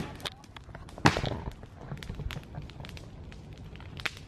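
Campfire of dry grass and sticks crackling, with a scatter of sharp pops; the loudest pop comes about a second in, with others near the start and near the end.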